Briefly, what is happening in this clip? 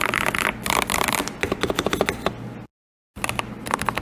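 Typing sound test on a Yunzii IF98 full-size gasket-mounted mechanical keyboard with PBT keycaps, its case stuffed with a t-shirt and its stabilizers clipped, sanded and relubed: a steady stream of key clacks with faster, louder runs of typing.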